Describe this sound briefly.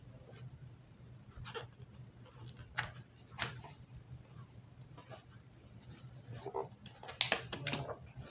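Pages of a large hardcover picture book being turned by hand. Faint paper rustles and flaps.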